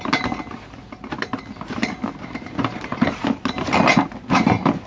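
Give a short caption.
Cardboard product boxes scraping and bumping against each other as they are lifted out of a cardboard shipping carton: irregular rustling, scraping and knocks.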